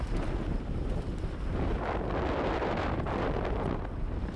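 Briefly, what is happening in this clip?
Loud wind buffeting a chin-mounted action camera's microphone during a mountain bike descent, mixed with tyres rolling on loose dirt and frequent short knocks and rattles from the bike over bumps.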